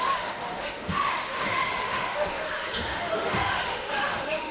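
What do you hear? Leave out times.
Basketball bouncing repeatedly on a hardwood gym floor during play, over steady crowd chatter in a large gymnasium.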